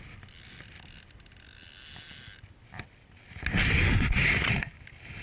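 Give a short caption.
Water sloshing around a wading angler playing a hooked fish on a spinning rod and reel. Light clicks run throughout.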